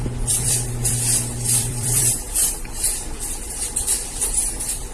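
Felt-tip marker drawn across paper in a run of short, scratchy strokes, each a brief dry hiss. A low steady hum sits under the first two seconds and then stops.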